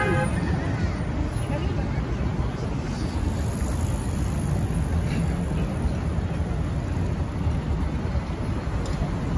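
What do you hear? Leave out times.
Busy city street ambience: steady traffic noise from passing cars with the voices of people walking nearby.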